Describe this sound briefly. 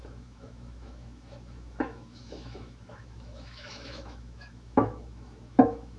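A frying pan and dishes being handled in a stainless steel kitchen sink during washing up: scattered knocks and clatters.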